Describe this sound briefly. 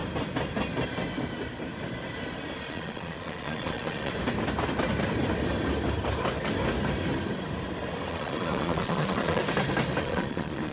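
Freight train cars, open-top gondolas and hoppers, rolling past at speed on steel wheels.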